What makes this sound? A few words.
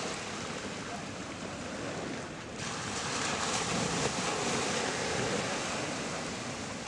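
surf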